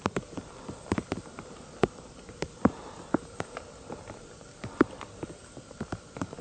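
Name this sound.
hail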